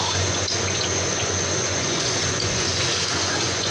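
Chicken pieces in a thick yogurt-and-spice korma sauce sizzling and bubbling in a nonstick pan as they are stirred with a spatula, with a few faint clicks of the spatula. This is the sautéing stage, the broiler chicken cooking in its own released juices.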